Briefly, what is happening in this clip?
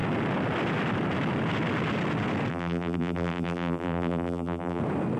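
Loud, steady wind buffeting the microphone of a camera carried on a moving vehicle along a road.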